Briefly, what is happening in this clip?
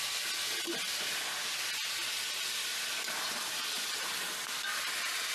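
Pork shoulder searing in hot lard in a metal pan: a steady sizzle, with a few short clinks of the fork against the pan as the meat is worked and turned.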